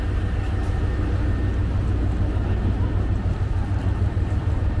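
Steady low rumble of railway station ambience, with a faint hiss above it.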